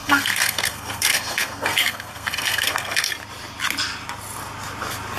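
Hollow plastic toy vegetables clattering and knocking against each other as hands rummage through them in a plastic basket, in quick irregular clicks.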